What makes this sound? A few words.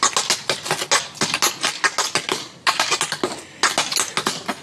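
tap shoes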